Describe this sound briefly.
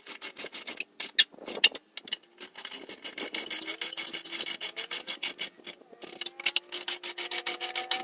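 Socket ratchet clicking in rapid runs with short pauses, faint, as nuts are run onto the car's front bumper reinforcement bracket.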